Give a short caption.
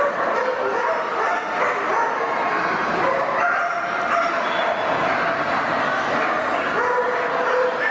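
Dogs barking and yipping over and over, many short barks overlapping, with voices underneath.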